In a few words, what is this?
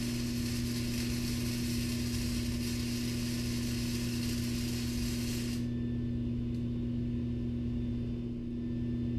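welder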